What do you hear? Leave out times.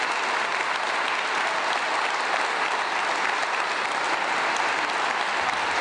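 Large audience applauding, dense, steady clapping that holds at an even level throughout.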